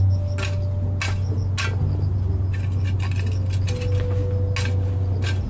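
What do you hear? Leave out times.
Garden hoe working stony soil, its metal blade giving several sharp clinks as it strikes stones.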